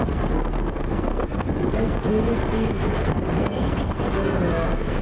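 Steady wind rush buffeting a helmet-mounted action-camera microphone on a moving motorcycle, with road and vehicle noise underneath.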